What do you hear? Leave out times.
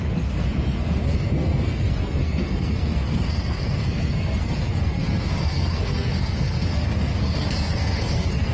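Empty grain hopper wagons of a freight train rolling past on the rails, a steady loud rumble of wheels on track with occasional brief high squeals.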